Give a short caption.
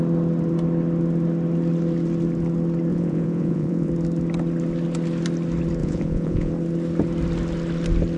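Electric bow-mounted trolling motor on a bass boat humming steadily.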